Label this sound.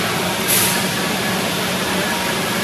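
CNC router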